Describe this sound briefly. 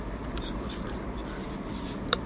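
A person slurping and chewing instant noodles.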